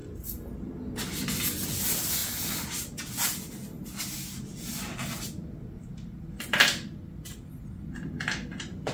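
Diecast 1:200 Airbus A380 model being worked out of its polystyrene foam packaging tray: foam scraping and rubbing against the plastic model in the first half, a sharp knock about six and a half seconds in, and a few lighter clicks near the end.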